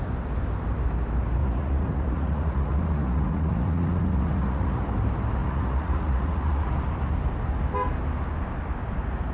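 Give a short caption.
Steady road traffic rumble on a wide city avenue.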